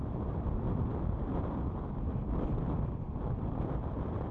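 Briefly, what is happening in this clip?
Wind buffeting the microphone of a GoPro mounted on the outside of a moving car, a loud, steady, deep rush of noise with the car's road noise beneath it.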